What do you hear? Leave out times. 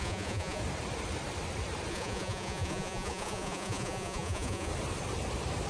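Fast-flowing floodwater rushing through a street.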